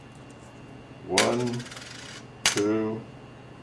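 Two coins dropped one after the other into the metal pan of a small balance scale, each landing with a sharp clink and a short ringing rattle, a little over a second apart.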